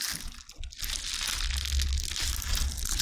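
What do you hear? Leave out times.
Crunchy bingsu slime, packed with tiny plastic beads, being squeezed: dense crackling and crunching that swells and eases in waves, with a few short pauses between squeezes.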